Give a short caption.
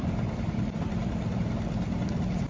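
Steady low machine hum, even in level throughout.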